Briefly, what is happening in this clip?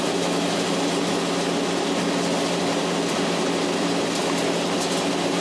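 Vehicle driving on a gravel road: a steady rumble of tyres on loose gravel with engine noise, and a few sharp ticks scattered through it.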